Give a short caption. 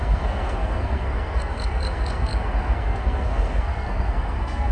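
Outdoor background noise.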